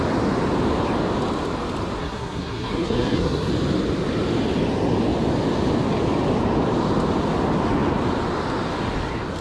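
Ocean surf washing onto the shore, a steady rushing that swells and eases a little, with wind buffeting the microphone.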